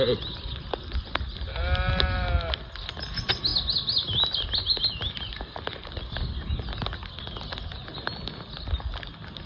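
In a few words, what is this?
rain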